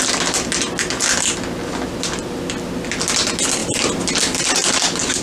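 Clear plastic wrapper crinkling in a child's hands as it is pulled open, in quick bursts of rustles, with a quieter stretch near the middle.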